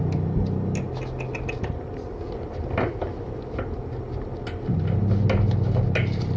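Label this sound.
cat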